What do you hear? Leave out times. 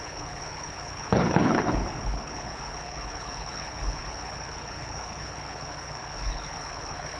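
Aerial fireworks shells bursting in the distance: irregular booms, each with an echoing tail, about a dozen in all, some coming in quick pairs and clusters.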